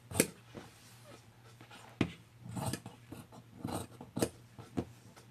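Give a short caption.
Dressmaking shears cutting through layered cotton wax-print fabric, a run of irregular snips with sharp clicks of the blades closing.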